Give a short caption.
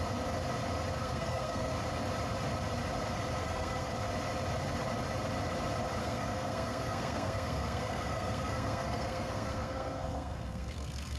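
Rule 500 GPH electric bilge pump running and pumping water overboard.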